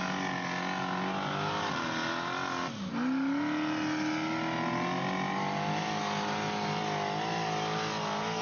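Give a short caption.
Turbocharged 5.7-litre LS1 V8 of a Formula Offroad buggy revving hard under full throttle, its pitch rising and falling again and again as the driver works the throttle up the hill.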